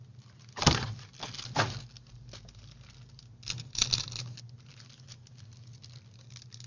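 Foil trading-card packs being torn open and crinkled: faint short rips about a half, one and a half and three and a half seconds in.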